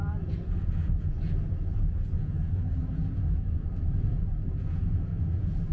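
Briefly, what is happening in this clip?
Steady low rumble of a funicular car running along its steep track, heard from inside the car.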